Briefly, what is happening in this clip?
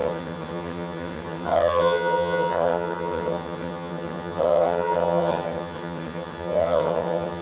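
Small dog whining in about six drawn-out, high whines that fall in pitch.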